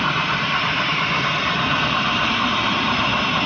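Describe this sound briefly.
HO scale model train running along the track: a steady whirring, rattling hiss of the wheels and motor.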